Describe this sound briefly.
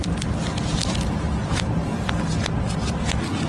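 Spoon scooping and scraping soft chocolate ice cream with bits of chocolate shell in a Magnum tub.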